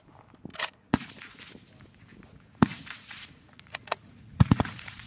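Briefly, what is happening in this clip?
A Savage No.4 Mk1/3 bolt-action rifle in 7.62x51mm being worked by hand: a run of sharp metallic clicks as the bolt is cycled. Sharp rifle cracks on the range are mixed in.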